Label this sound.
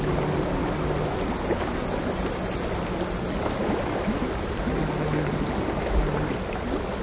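cricket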